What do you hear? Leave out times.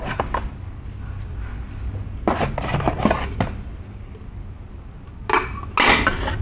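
Handling noises of a toy and its clear plastic wrapping: several short bouts of rustling and scraping.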